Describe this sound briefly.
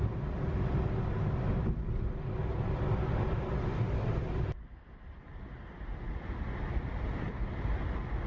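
Car cabin road noise: the engine and tyres run steadily at road speed, heard from inside the car.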